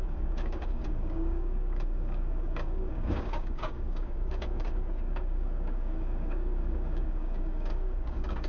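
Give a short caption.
John Deere 60D mini excavator's diesel engine running steadily with a constant hum.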